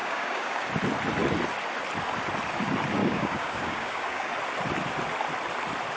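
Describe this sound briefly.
Shallow stream flowing over rocks.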